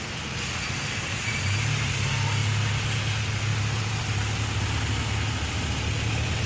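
Road traffic on a flooded street: a vehicle engine running with a steady low hum from about one and a half seconds in, over a constant hiss of rain and water.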